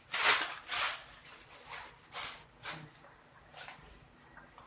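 Plastic bag and snack wrappers crinkling and rustling as packs of snacks are put into the bag, in several short bursts with pauses between, the longest in the first second.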